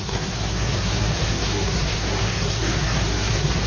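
Steady hiss with a low electrical hum beneath it: the background noise of the sermon recording between the preacher's phrases.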